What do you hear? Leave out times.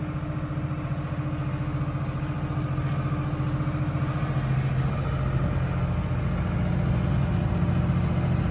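Tractor engine running steadily under load while driving the fan of a Jacto Arbus 2000 air-blast sprayer, which is blowing spray into the crop.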